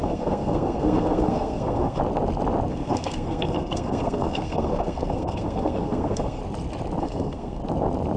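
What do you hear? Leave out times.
Wind rumbling on the microphone of a handlebar-mounted camera on a moving bicycle, a steady low buffeting noise mixed with tyre noise from the path.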